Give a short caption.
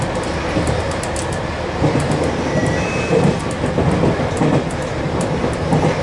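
JR Kyushu 303 series electric train running at speed, heard from the driver's cab: a continuous rumble with irregular clacks of the wheels over the rails and a steady hum.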